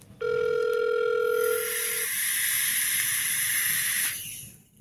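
Telephone ringback tone heard through a phone's speaker: one steady ring lasting about two seconds, then a steady hiss on the line for a couple of seconds that fades out.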